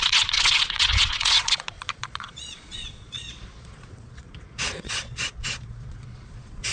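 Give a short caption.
Aerosol can of etching primer shaken hard.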